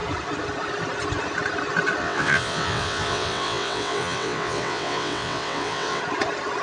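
Steady machine-like hum with a faint steady tone, broken by a few small clicks and one sharp click about two and a half seconds in, as a crocodile-clip test lead is fastened onto a laptop mainboard.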